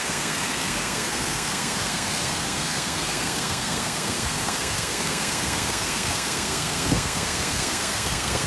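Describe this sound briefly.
Waterfall and river rapids: a steady rush of falling and churning water.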